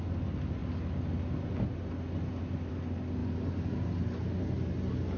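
Steady low engine rumble with a constant hum, unbroken throughout.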